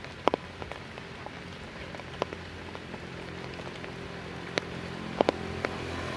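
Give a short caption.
Irregular drips and ticks of rainwater falling from the wet forest canopy onto leaves after rain, over a soft steady hiss.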